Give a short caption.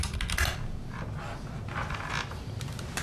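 Typing on a computer keyboard in short bursts of keystrokes with pauses between them.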